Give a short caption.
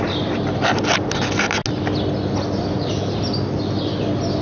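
A hand garlic press and a spoon clicking and clinking against a small ceramic bowl in scattered single knocks.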